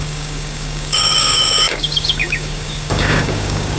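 A telephone rings once, a single short ring of under a second, followed by a few brief bird chirps. A steady low hum lies underneath.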